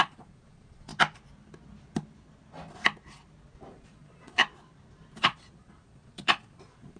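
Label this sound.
knife chopping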